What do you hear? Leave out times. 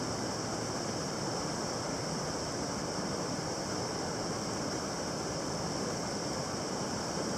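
Silence.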